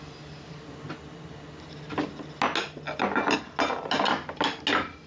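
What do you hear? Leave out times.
A run of clunks as chunks of fresh coconut drop into a Vitamix blender jar of milk.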